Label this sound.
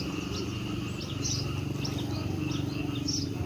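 bird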